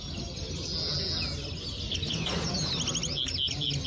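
Caged songbird singing: faint chirps at first, then from about halfway a fast warbling phrase that ends in a run of loud repeated notes, about five a second.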